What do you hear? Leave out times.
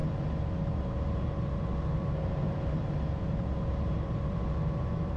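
A Mercury 3.0-litre EFI V6 outboard drives a ski boat at speed.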